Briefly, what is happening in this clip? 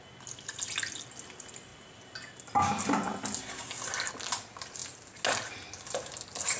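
A hand squishing and mixing thick, wet wheat-flour and jaggery batter in a steel bowl: irregular squelching with scattered sharper clicks.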